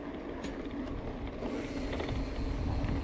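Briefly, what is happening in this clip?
Mountain bike riding on a trail: rushing wind and rolling rumble with a steady mechanical buzz from the bike's drivetrain or freewheel.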